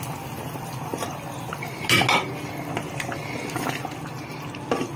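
Metal cookware clanking: two sharp metallic knocks close together about two seconds in, with a few soft knocks near the end.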